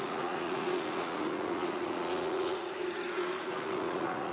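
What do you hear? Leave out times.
A pack of race trucks' engines running hard at racing speed, a continuous loud drone of several engines at once that swells and dips slightly as the trucks pass through the turns.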